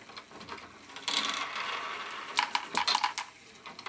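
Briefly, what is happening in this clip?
LEGO Great Ball Contraption pump jack module running: its plastic mechanism turns while plastic balls clatter and rattle through it.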